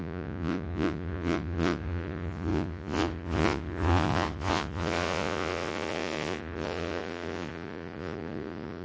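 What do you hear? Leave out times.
Monster truck's supercharged V8 revving hard, its pitch sweeping up and down as it drives the course.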